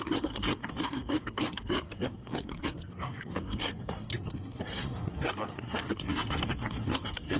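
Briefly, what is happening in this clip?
A person chewing spicy stir-fried noodles with kimchi and beef: a continuous run of small wet clicks and crackles from the mouth.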